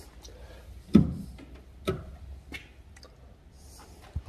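Four soft knocks and thumps at uneven intervals, the loudest about a second in.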